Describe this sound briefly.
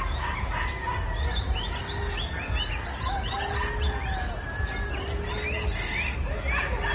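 Emerald dove cooing.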